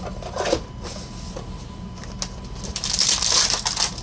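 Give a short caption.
Foil wrapper of a trading card pack crinkling as it is torn open and pulled off the cards, after a few light handling clicks.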